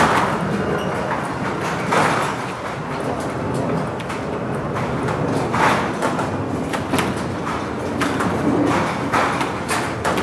Lisbon, Travessa de São Bartolomeu - makeshift roof
sound nature of a scraggy scaffolding, a few stories high. on top of it a makeshift roof made of random wooden and random boards. due to strong wind the whole roof bounces, rattles and bangs against the pipes of the scaffolding. also sounds of a nearby restaurant.